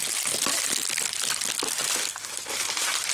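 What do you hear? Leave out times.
Clear plastic wrapping crinkling as hands handle a plastic-wrapped bundle of paint cans, with a few light knocks among the rustling.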